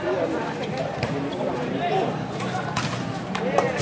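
Crowd of spectators talking and calling out at a volleyball match, with a few sharp smacks of the ball being played in a rally, clearest about a second in and around three seconds in. The crowd grows louder near the end.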